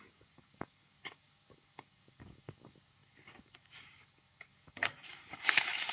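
Paper instruction manual handled with faint taps and light rustles, then a page turned with a louder rustle of paper about four and a half seconds in.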